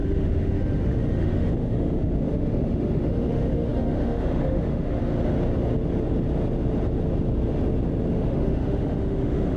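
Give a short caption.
Kymco Quannon 125 motorcycle's single-cylinder four-stroke engine running steadily at cruising speed, its pitch shifting slightly now and then, with heavy wind rush over the helmet-mounted microphone.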